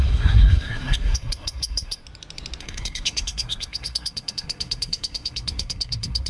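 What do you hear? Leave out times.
Lovebird chattering.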